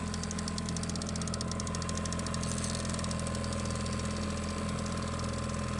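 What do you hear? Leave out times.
Outboard motor idling steadily on a fishing boat, with a rapid fine ticking over it for most of the stretch.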